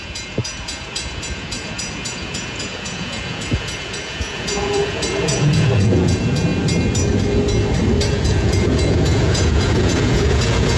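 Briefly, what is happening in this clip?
A train approaching and running past.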